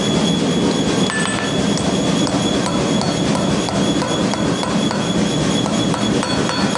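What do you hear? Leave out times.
Hammer blows on a red-hot steel knife blank on an anvil.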